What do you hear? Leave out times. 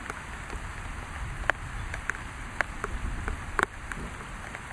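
Thunderstorm: rain falling steadily.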